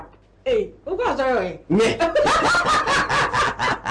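Speech only: a conversation, with a brief pause near the start.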